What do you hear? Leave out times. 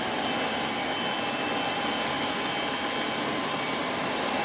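Twin Allison 250 turboshaft engines of an Aerospatiale AS355F2 TwinStar helicopter running steadily on the ground with the rotors turning: an even rush of turbine and rotor noise with a steady high whine over it.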